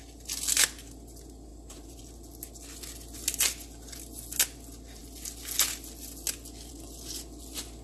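Crisp tearing and snapping of leafy greens as the leaves are stripped off their thick stalks by hand, heard as several short, sharp crackles over a steady low hum.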